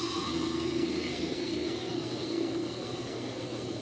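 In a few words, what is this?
butter churn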